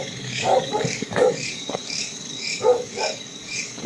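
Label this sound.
crickets and dogs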